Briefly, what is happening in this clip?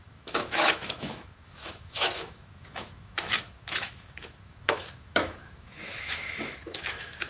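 Steel pointing trowel scraping mortar off a hawk and pressing it into the joints of a stone pillar.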